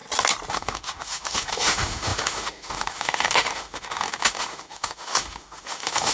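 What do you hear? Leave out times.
A clear plastic blister being torn off its cardboard backing card to open a carded action figure: crinkling plastic and ripping in irregular bursts.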